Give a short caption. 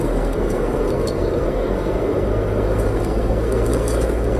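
A steady low rumble with a low hum throughout. A few small clicks of a plastic lid against a glass jar of tiger nuts.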